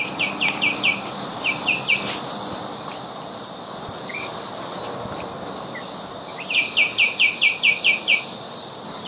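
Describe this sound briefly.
Wild birds calling in the trees: quick runs of repeated chirps and higher twittering calls at several pitches, coming and going over a faint steady hiss.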